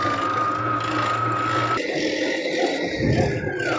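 Stand mixer's electric motor kneading bread dough, a steady whine that steps up in pitch about halfway through, then winds down near the end as the motor stops.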